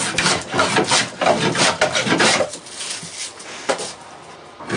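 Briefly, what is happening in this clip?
Hand saw cutting through a wooden board, in three long runs of rapid back-and-forth strokes, with quieter stretches of scattered light knocks between them.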